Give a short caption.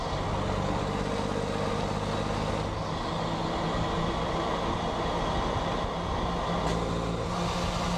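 Volvo FMX 460 truck's 13-litre inline-six diesel running loud through a broken, straight-through exhaust pipe while the truck drives. Its pitch steps up and down several times.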